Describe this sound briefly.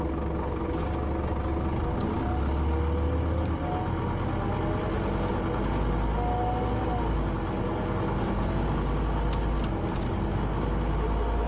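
City bus engine idling at a stop, heard from inside the bus.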